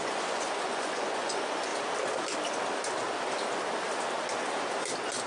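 Steady hiss of rain mixed with ham sizzling in a pan on a gas-canister camp stove. Sharp metallic clicks about two seconds in and twice near the end as a clip-on pan gripper is fitted and the pan is handled.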